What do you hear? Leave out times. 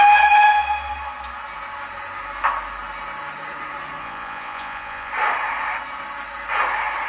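DCC sound decoder in a 00 gauge model of a Bulleid Merchant Navy 4-6-2 steam locomotive, playing recorded steam sounds through its small loudspeaker.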